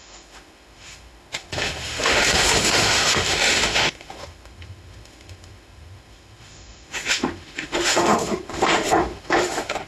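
Pages of a paper album photobook being handled and turned. A dense stretch of paper rustling comes about one to four seconds in, then a run of quick paper flicks and taps around seven to nine seconds in.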